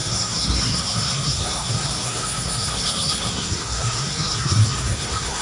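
Insects chirping and trilling steadily in the surrounding vegetation, several overlapping calls; the highest trill stops about three seconds in. Under it runs a low rumble, with one short low bump about four and a half seconds in.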